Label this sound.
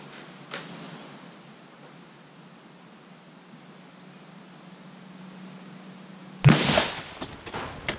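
rifle shot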